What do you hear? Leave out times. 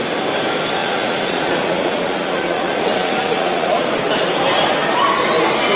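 KUKA industrial robot arm's servo drives whining.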